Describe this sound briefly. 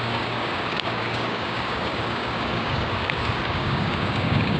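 Steady rain falling on a street and rooftops, an even dense hiss.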